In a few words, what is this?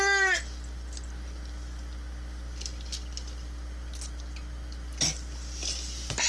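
meow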